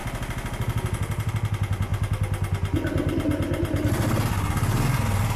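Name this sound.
motorcycle engine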